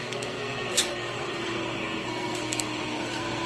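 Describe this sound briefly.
Hurricane wind and rain as a steady rushing noise, with a few short light clicks.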